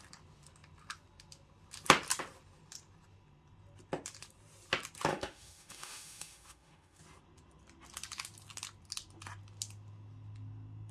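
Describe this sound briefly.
Plastic candy-bar wrappers crinkling as they are handled, in short crackling spells with quieter stretches between.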